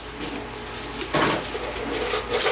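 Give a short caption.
Bubble wrap crinkling and rustling as it is pulled off a boxed vinyl figure, with several louder crackles and light knocks from handling the plastic-cased box.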